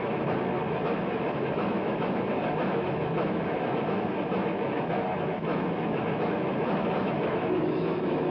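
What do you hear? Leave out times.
Death metal band playing live: distorted electric guitars, bass and drums blend into one dense, steady wall of noise. The recording is lo-fi and muffled, with the highs cut off.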